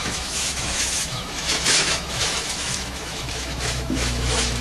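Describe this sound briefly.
Rustling and rubbing of foil-bubble Reflectix and Gorilla Tape as they are pressed and smoothed down by hand.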